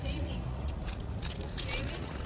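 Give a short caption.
Glossy trading cards being handled and shuffled by hand.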